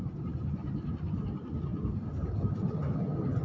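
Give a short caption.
Cargo ship's engines and machinery running during a sea trial: a steady low rumble with a faint, steady whine above it and a few light clicks.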